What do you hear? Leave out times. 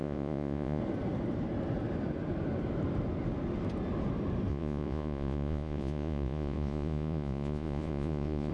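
Airbus A321 cabin noise beside the wing engine on the ground after landing: a steady, loud rumble of engine and airflow.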